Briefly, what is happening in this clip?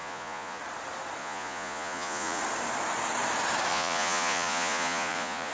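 A car passing by.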